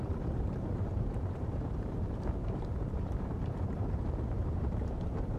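Wood fire of burning logs: a steady low rushing rumble, like wind, with faint scattered crackles.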